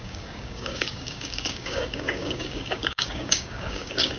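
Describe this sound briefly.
Close-up eating sounds: biting and chewing glazed roast meat off the bone, with wet mouth sounds and irregular small clicks and crackles as the meat is torn apart by hand.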